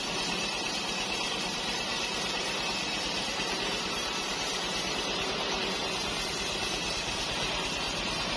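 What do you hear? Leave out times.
Sawmill band saw running and ripping through a trembesi (rain tree) beam lengthwise to cut rafters, a loud, steady, unbroken sawing noise.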